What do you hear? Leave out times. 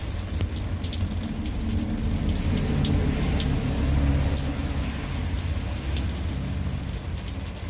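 Rain pattering steadily, with many scattered drops tapping on nearby surfaces, just after a hailstorm.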